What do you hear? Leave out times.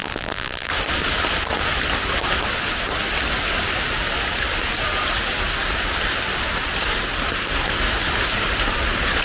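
Heavy rain falling steadily.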